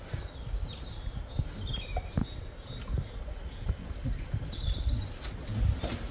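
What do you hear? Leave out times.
Wild birds chirping and singing, with a low irregular buffeting on the microphone underneath.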